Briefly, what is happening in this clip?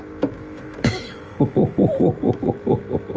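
Noisy laptop cooling fan in an HP Pavilion dv6: a steady faint hum with a few sharp clicks.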